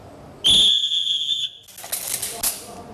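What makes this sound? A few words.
pistol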